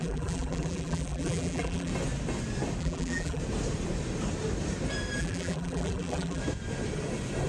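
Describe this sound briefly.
Freight train of coal gondola cars rolling past close by: a steady rumble of steel wheels on rail, with irregular clacks.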